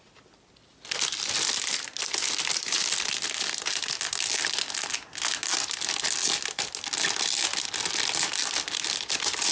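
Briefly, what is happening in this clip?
Clear plastic wrapping crinkling and tearing as it is handled and peeled off a book by hand. A few light touches come first.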